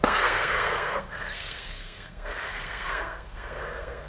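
A woman breathing out hard through pursed lips close to the microphone, about four heavy airy breaths in a row, the first the loudest.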